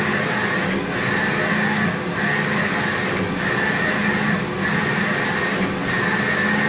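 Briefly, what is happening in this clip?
Direct-to-garment printer printing onto a T-shirt.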